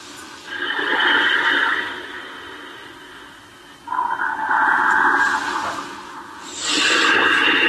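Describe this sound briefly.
Slow, deep breaths, soft but clearly audible.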